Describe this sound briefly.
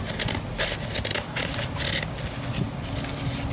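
Scissors snipping off excess ribbon from a folded ribbon bow: a series of short, separate snips, irregularly spaced.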